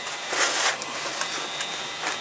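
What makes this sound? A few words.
hide breaking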